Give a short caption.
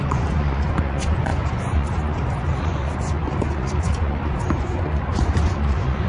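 Tennis rally.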